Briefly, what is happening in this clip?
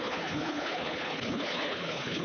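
Ferrari 812 Superfast's naturally aspirated 6.5-litre V12, breathing through a Novitec exhaust, being revved hard while the car stands still.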